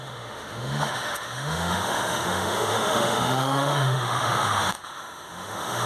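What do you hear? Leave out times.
Suzuki Vitara's engine revving up and down again and again as it drives through mud on a dirt track, heard from outside the vehicle.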